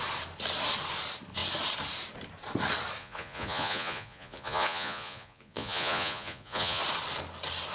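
A straightedge drawn in repeated strokes across fresh cement render on a brick wall, scraping off the excess mortar to level the coat (screeding). It is a gritty scrape, about one stroke a second.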